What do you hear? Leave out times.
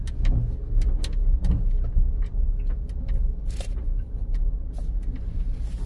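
Cabin noise of a Suzuki Jimny driving slowly.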